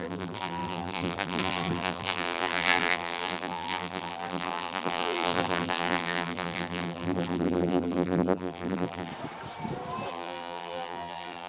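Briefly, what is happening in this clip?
Hoofbeats of driving ponies trotting on a sand arena as pony-drawn carriages pass one after another, with people talking over them.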